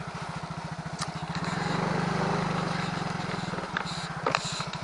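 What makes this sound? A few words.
motorcycle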